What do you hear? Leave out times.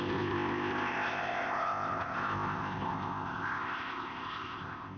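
GT3 race cars passing one after another at racing speed. Their engine notes rise and fall as each car goes by.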